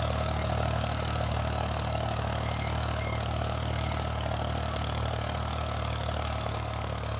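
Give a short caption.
John Deere 5036 D tractor's three-cylinder diesel engine working under load, pulling a disc harrow through tilled soil.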